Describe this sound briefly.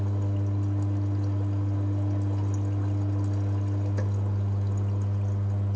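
Panasonic front-loading washing machine running with a near-full load of linen: the drum turns with water swishing over a steady motor hum.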